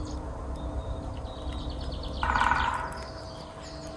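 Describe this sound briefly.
Woodland birds chirping and calling over a low rumble of wind on the microphone, with a faint steady hum underneath.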